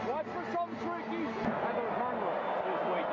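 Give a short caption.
Several football players' voices shouting and chanting over each other in a team huddle.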